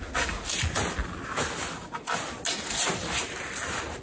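Footsteps in light, dry snow: an irregular run of faint crunching steps, a few a second, with one sharper step about two-thirds of the way through.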